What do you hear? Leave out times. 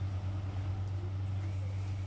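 A steady low mechanical hum, with a few light clicks and scrapes of a utensil stirring chicken pieces in a stainless steel pan.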